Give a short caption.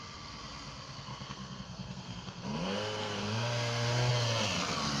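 Water-cooled Honda DIO 50 cc two-stroke scooter engine running.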